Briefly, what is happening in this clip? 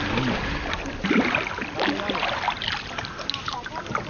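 A canoe being paddled on a river: paddles dipping and pulling through the water, with faint, irregular splashes and knocks.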